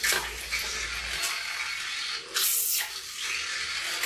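Water splashing and churning in a filled bathroom sink, stirred by a small 3D-printed RC torpedo's micro-motor propeller. It comes in uneven surges, the loudest near the start and about two and a half seconds in.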